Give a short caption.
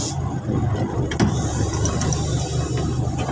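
10-wheeler truck's diesel engine idling steadily, heard from inside the cab.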